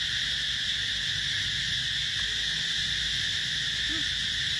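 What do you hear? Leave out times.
A loud, steady chorus of insects: an unbroken high-pitched drone that neither rises nor falls.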